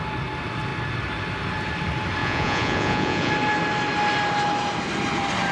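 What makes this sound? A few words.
jet airliner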